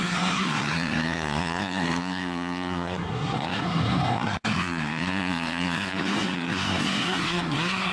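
Motocross dirt bike engines running and revving on the track, their pitch rising and falling as the riders work the throttle. The sound cuts out for an instant a little past halfway and then carries on.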